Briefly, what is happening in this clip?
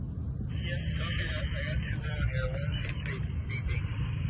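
Wind buffeting the microphone with a steady low rumble.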